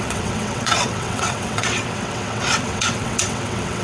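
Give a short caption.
Oil sizzling in a frying pan as stuffed green chillies cook in masala on low heat.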